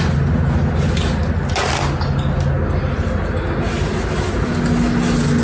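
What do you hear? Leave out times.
A paper napkin handled.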